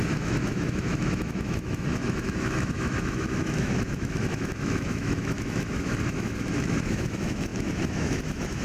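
Single-cylinder four-stroke engine of a Honda CG 150 Fan motorcycle running steadily at cruising speed, mixed with wind rush and the hiss of tyres on a wet road.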